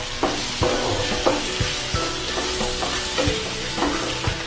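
Spice-marinated chicken pieces and sliced onions sizzling in hot oil in a non-stick frying pan, with repeated light knocks as the pieces are turned and placed in the pan.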